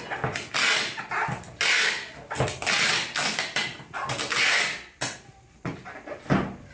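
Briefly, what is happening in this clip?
Packing tape pulled off a handheld tape dispenser again and again to seal cardboard boxes.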